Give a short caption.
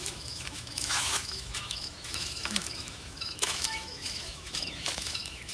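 PVC pipes being handled and slid over woven landscape fabric as they are set into fittings: several short scrapes and rustles.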